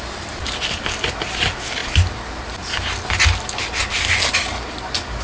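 A knife and fingers working raw fish fillets on a paper plate: soft scraping and rustling, with one sharp knock about two seconds in.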